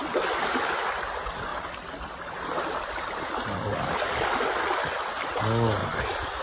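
Shallow lake water lapping on a stony shore and sloshing around a pike held in the margin for release. A man's voice sounds briefly about five and a half seconds in.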